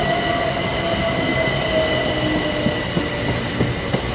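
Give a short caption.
Electric multiple-unit passenger train running through a station. It makes a steady high whine and a lower whine that slowly falls in pitch, over a rumble of wheels.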